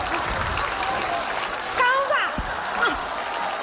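Studio audience applauding, with a short shouted exclamation from a performer about two seconds in.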